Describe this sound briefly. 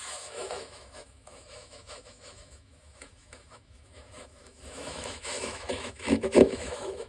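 Cotton-gloved hands handling a Nike JA 1 sneaker: soft rubbing and scraping against its mesh, leather and rubber sole.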